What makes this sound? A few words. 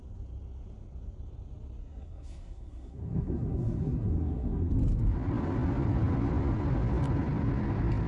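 traffic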